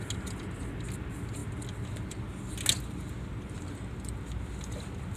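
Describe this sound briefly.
Electrical tape and wires being handled at a splice: small clicks and crinkles.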